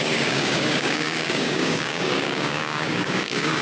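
A pack of racing quads (ATVs) passing together, many engines running hard at once in one loud, steady mix.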